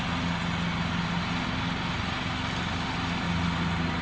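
Engine of a new 18.5-horsepower Craftsman riding lawn mower running steadily as it drives across a lawn mowing grass.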